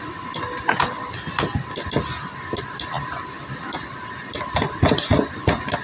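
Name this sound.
computer mouse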